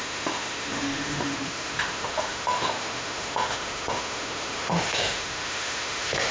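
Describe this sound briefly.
Grated coconut landing in golden-brown caramelized sugar in a stainless-steel pan.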